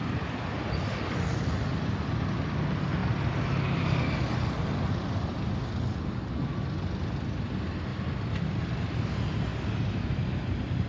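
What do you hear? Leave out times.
Jet roar of an Airbus A320neo's CFM LEAP-1A engines passing overhead, steady throughout, mixed with a low rumble of road traffic.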